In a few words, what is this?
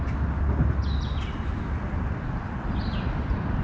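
bird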